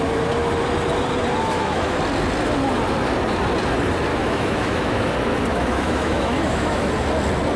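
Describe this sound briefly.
Semi truck's diesel engine under full load, running loud and steady as it drags a weighted pulling sled down a dirt track, with a crowd's voices underneath.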